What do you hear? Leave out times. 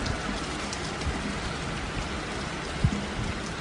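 Heavy rain falling steadily, an even hiss of drops on stone and grass, with a few short dull thumps over it.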